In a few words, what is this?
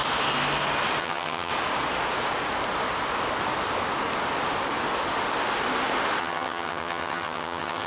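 traffic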